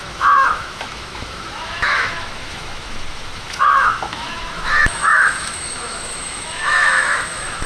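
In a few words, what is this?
crow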